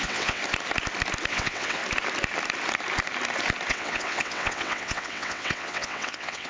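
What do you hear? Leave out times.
Audience applause.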